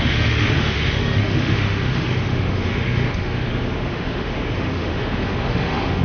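Road traffic passing: a steady low rumble of engines, with a hiss that rises and falls as vehicles go by.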